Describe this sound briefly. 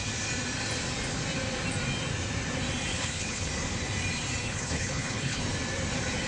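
Norfolk Southern intermodal freight train's double-stack container cars rolling past close by: a steady, loud rumble of steel wheels on rail, with faint high wheel squeal coming and going.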